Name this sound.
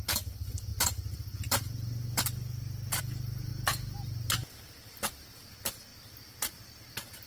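knocks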